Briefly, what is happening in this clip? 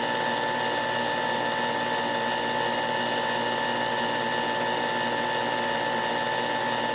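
Movie projector running steadily: an even motor whir with a fast mechanical clatter and a constant whine.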